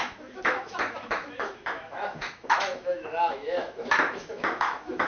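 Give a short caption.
Table-tennis rally.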